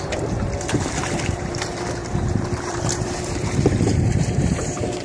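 Wind buffeting the microphone over water splashing and lapping beside a small aluminum boat, with a steady motorboat engine hum underneath. The wind rumble is strongest about four seconds in.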